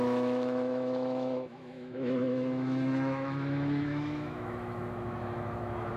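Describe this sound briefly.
Ferrari F40 LM's twin-turbo V8 accelerating hard through the gears, revs climbing and dropping back at each upshift.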